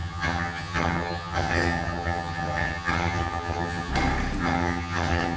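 Metal spoon stirring a liquid pudding mixture in a glass measuring jug, clinking against the glass many times at an uneven pace.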